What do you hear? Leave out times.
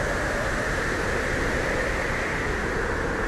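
Strong typhoon wind blowing steadily: a continuous rushing noise that neither gusts up nor dies away.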